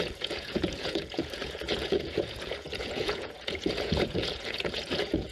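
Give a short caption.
Water sloshing and splashing close to the microphone as a kayak moves through it at the waterline, a dense irregular wash of small splashes.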